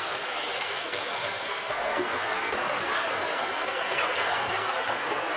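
Stream water running steadily, with small splashes and ticks becoming more frequent from about a third of the way in.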